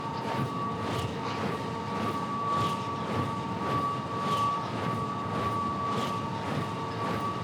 gale, wind, wind-turbine, creaks, bangs
Kirkby Ireleth, Cumbria, UK, 10 March 2010, 21:20